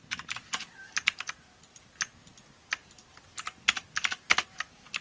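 Computer keyboard typing: faint, irregular keystrokes in short runs, with a pause of about a second in the middle.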